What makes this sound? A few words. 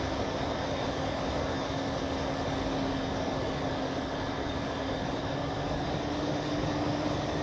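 model airplane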